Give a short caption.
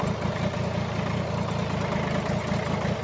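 John Deere tractor's diesel engine running steadily as the tractor drives across rough field ground.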